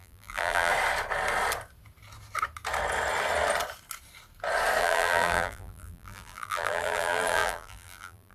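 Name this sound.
toy car motor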